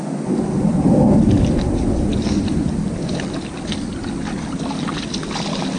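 Water splashing and sloshing as a hooked trout is brought to a landing net in the shallows and rubber boots wade at the lake's edge, with scattered small splashes and ticks through the middle over a low rumble.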